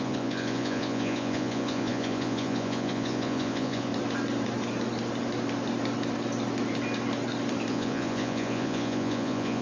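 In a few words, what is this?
glitter bottle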